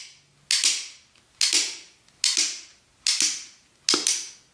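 3D-printed plastic M9 rubber band gun firing seven rubber bands one after another, a little under a second apart. Each shot is a sharp double click of the trigger and hammer mechanism snapping.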